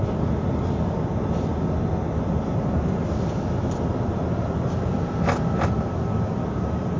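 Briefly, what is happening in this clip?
Heavy truck's engine and tyre noise heard from inside the cab while driving at steady speed: a continuous low drone, with a few brief faint clicks or rattles now and then.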